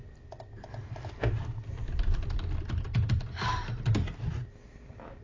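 Typing on a computer keyboard: quick, irregular key clicks as a chat message is typed out, thinning out toward the end.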